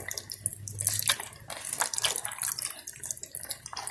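Hand squishing raw chicken legs and thighs in a buttermilk marinade: faint, irregular wet squelches and clicks as the pieces are turned and coated.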